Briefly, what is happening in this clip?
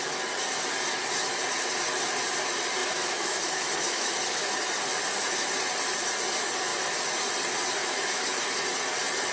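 Large gas torch flame melting sterling silver, a loud steady rushing with a fine crackle running through it.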